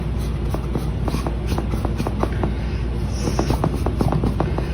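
A paintbrush dabbing and stroking on a stretched canvas: a run of short, irregular taps and scratches, thickest about three and a half seconds in.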